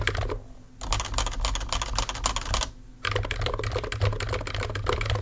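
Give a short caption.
Fast typing on an ABKO K935P V2's Topre-clone capacitive switches, in runs of key clicks broken by three short pauses. The switches have factory-fitted silencing rings, so the upstroke lacks the rattle of stock Topre.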